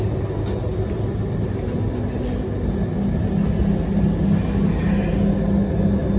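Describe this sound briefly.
MRT Blue Line metro train running, heard from inside the passenger car.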